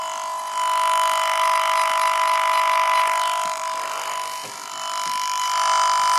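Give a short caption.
Computer running with a steady high-pitched whine made of several pitches, over a rushing hiss.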